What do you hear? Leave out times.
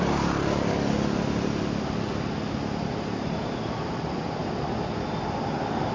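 Road traffic passing.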